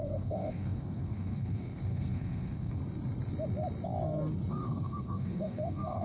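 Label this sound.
spotted dove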